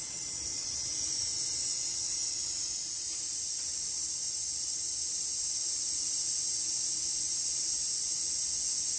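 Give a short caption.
Steady high-pitched hiss of machinery with faint whines that slowly shift in pitch, over a low hum: a robot arm and belt conveyor running as the arm picks and places puzzle pieces.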